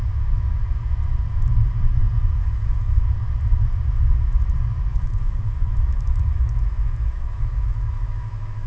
Vilnius, Lithuania, abandoned Rotonda caffee
there is an empty building of cult/ legendary caffee "Rotonda" in the centre of LIthuania capital. in soviet times it was place of meeting of artists, poets, etc...now it stands abandoned. contact microphones on metallic parts of the circullar building and electromagnetic antenna Priezor capturing electro atmosphere